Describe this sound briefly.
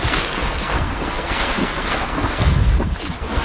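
Shallow seawater splashing and sloshing around someone wading, with wind noise on the microphone.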